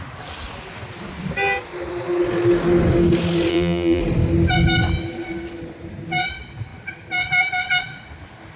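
Road vehicle horns honking as traffic passes. A short beep comes about one and a half seconds in, then a lower steady tone holds for a few seconds, then several bursts of quick high-pitched toots come in the second half.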